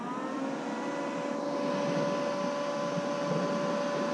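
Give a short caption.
PrimeWeld MIG180 MIG welder switched on with a click.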